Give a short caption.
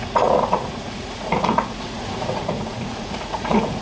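A wooden spoon knocking and scraping in a cazuela of cooking ground beef, and diced raw potatoes being slid off a wooden cutting board into the pot. Scattered knocks.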